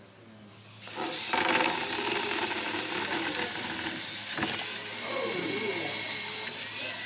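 Small electric gear motors of two mini sumo robots running at full power as the robots drive and push against each other, starting suddenly about a second in. A sharp knock comes about four and a half seconds in.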